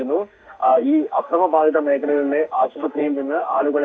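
Speech only: a news reporter's voice narrating continuously, with no other sound standing out.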